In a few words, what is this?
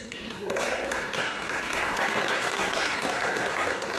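applause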